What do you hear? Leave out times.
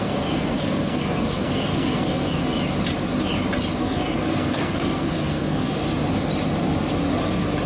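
JCB 3DX backhoe loader's diesel engine running steadily under load as the backhoe arm digs, with a few scattered knocks from the bucket working soil and stones.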